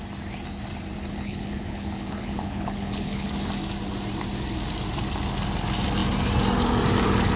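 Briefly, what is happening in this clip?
Mitsubishi Delica D:5 with its clean diesel engine running as it drives slowly over a rough forest track, with stones and gravel ticking and crunching under the tyres.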